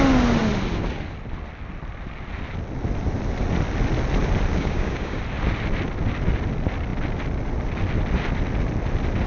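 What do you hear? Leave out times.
Turnigy 330 W electric motor of a T2M Windstar 180 motor glider turning a 10x6 propeller, a steady loud whine at full power, heard from a camera on the fuselage.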